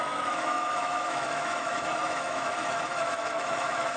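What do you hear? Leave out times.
A 775 DC motor driving a toolpost drill on a lathe at about 18 volts, its cobalt spot drill cutting into hard mild steel tubing. The motor gives a steady whine whose pitch sags slightly as it cuts.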